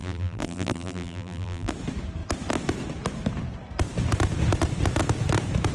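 Aerial fireworks shells bursting in quick, irregular succession: sharp bangs over a low rumble. The bangs grow denser and louder about three and a half seconds in.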